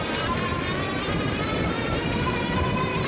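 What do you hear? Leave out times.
Electric hub motor whining under a full-throttle acceleration, the whine climbing steadily in pitch as speed builds, with wind rushing over the microphone and growing louder.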